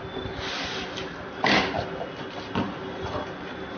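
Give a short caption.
Cardboard laptop box being opened by hand: a key cutting the packing tape and the flaps being pulled back, heard as a run of sharp knocks and scrapes.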